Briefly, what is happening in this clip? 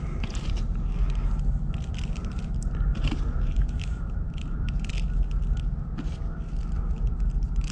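Hand scooping and sprinkling coarse pink scenery flock over a model tree and a plastic tray: irregular small crunches, scrapes and the patter of grains landing, over a steady low hum.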